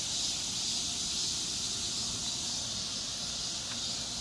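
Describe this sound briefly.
A steady chorus of summer insects: a dense, high, unbroken buzzing.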